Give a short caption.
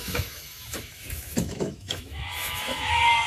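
Sheep bleating.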